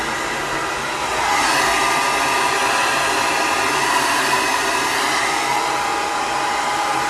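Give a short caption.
Le Compact hand-held hair dryer blowing steadily, with a faint whine over its rush of air, while hair is blow-dried through a vented brush.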